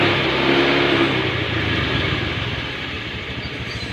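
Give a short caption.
Honda fuel-injected scooter engine running while hooked up to an injector-cleaning machine through its fuel line.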